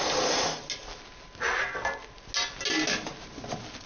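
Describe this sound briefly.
Metal cake tins and their lids being handled.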